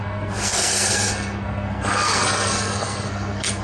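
A person breathing out slowly and audibly twice while holding a lying lower-back stretch: two long airy exhales, the second fading away, over a steady low hum, with a couple of faint clicks near the end.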